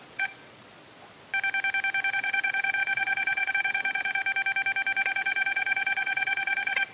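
XP Deus metal detector remote's keypad beeping: one short beep, then a fast run of identical beeps, about nine a second, for about five and a half seconds while a button is held to scroll the DISC setting down, and a last single beep near the end.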